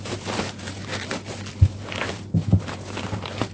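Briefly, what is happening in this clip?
Thin plastic grocery bags rustling and crinkling as groceries are taken out of them by hand, with occasional short knocks of items being set down.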